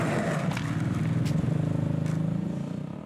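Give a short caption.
Skateboard on concrete: a quick string of sharp clacks and board impacts from tricks and landings.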